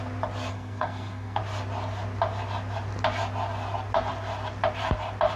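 Chalk writing on a green chalkboard: a string of short taps and scratches, about one every half second, as the letters of a word are written. A steady low hum runs underneath.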